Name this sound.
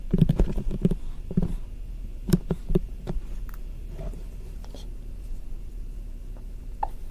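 mouse and keyboard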